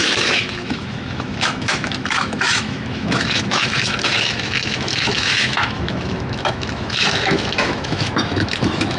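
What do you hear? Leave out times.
Steel brick trowel scraping and tapping on clay bricks and mortar while a brick is laid and mortar packed into a tight joint: irregular scrapes and sharp knocks throughout.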